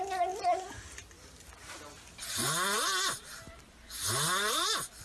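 A tabby cat's meow trails off in the first second. Then a kitten eating dry kibble from a metal bowl gives two raspy calls that rise in pitch, each under a second long and about a second and a half apart.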